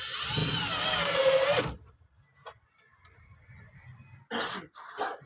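Electric drill driving a screw through a circular saw's base plate into the underside of a wooden table. It runs for about two seconds, its pitch wavering and rising under load, then stops. Two short bursts come near the end.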